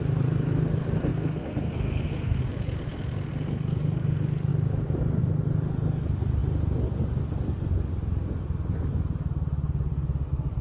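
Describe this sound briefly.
Motorbike taxi's engine running while riding through traffic, its low note swelling and easing with the throttle, over steady wind and road noise.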